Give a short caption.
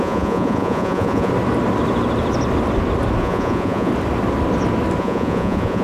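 Steady low outdoor background rumble with a faint constant hum, and a few faint, short high chirps and ticking trills now and then.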